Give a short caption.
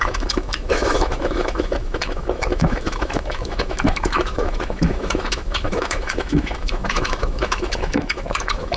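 Close-up eating sounds of a person chewing soft yellow balls and cherry tomatoes: steady chewing and mouth noises with many quick, small clicks and no break.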